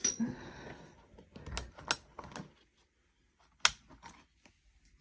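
Discbound planner's frosted plastic cover being pressed onto its gold discs: a few irregular sharp clicks as the punched edge snaps into place, with soft rustling of the cover and pages between them.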